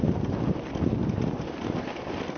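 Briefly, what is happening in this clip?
Fat-tire ebike riding through snow: a continuous, uneven crunch and rumble of the wide tires in the snow and the bike's movement.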